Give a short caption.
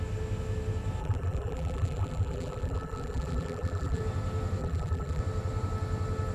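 Diesel train engine running steadily at idle: a low, rapid throb with a steady whine over it.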